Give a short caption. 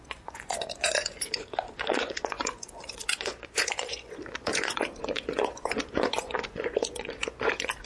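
Close-miked chewing of a mouthful of raw honeycomb with tapioca pearls.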